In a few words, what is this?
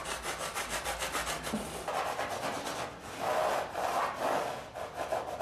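charcoal drawing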